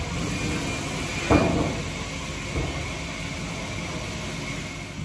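Steady noisy sawmill yard ambience with a single sharp wooden knock about one and a half seconds in, fading out at the end.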